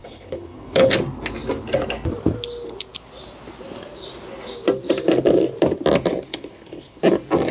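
Irregular clicks and knocks of hands fitting a car speaker onto its mounting studs and fixings in a trim cavity.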